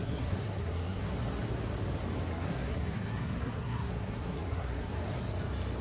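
Loud, steady low rumble of off-road vehicle engines running at low speed.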